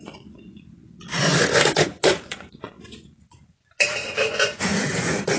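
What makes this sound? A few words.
vegetable peeler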